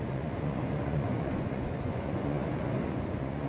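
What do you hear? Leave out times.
Chicago "L" elevated train crossing a steel truss bridge.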